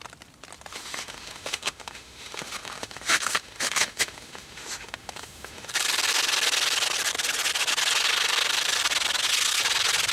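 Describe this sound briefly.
Coarse 40-grit sandpaper rubbed over a hand-carved wooden piece: long stretches of steady, scratchy sanding, with a quieter middle stretch broken by a few sharp clicks.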